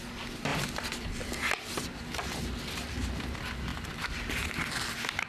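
A sheet of craft paper being folded and creased by hand on a tabletop: rustling and crackling, with a few sharper snaps as the folds are pressed down.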